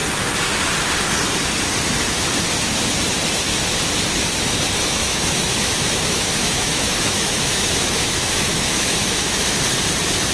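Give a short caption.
Small waterfall pouring between boulders into a shallow rocky stream, a steady rush of water close by.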